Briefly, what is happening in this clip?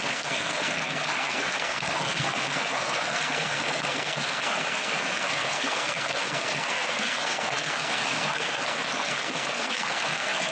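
A rocky stream rushing and splashing over a small cascade between boulders: a steady, unbroken rush of water heard up close.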